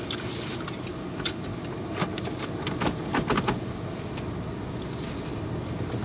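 Eating a chicken sandwich: a few short mouth and chewing clicks, with a brief cluster of biting sounds about three and a half seconds in. Under them runs the steady low hum of the car.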